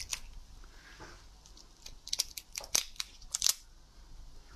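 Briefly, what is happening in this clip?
Shell of a large raw prawn cracking and crackling as it is peeled apart by hand, in irregular clusters of sharp clicks and small tearing sounds.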